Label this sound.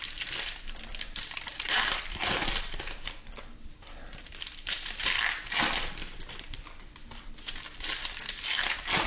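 card pack wrapper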